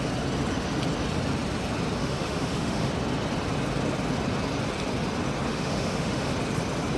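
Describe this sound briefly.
Steady low rumbling background noise.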